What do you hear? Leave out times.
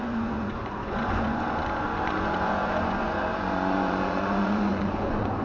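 BMW E30 318i's M10B18 1.8-litre four-cylinder engine heard from inside the cabin, running hard under load with its pitch rising and falling as the car is driven, over road and wind noise.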